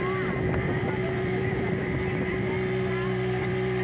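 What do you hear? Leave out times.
Small outrigger boat's engine running steadily under way, a constant pitched hum with no change in speed.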